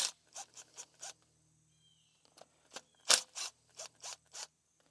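Cordless power driver and socket working the glow plugs loose on a Kubota D662 three-cylinder diesel: two runs of short, quick metallic sounds, one at the start and another about three seconds in.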